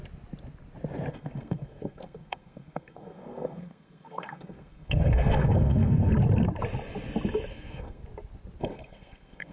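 Underwater sound picked up by a submerged camera: scattered small knocks and water noise, then a loud rush of bubbles for about a second and a half just past the middle, typical of a diver exhaling through a regulator.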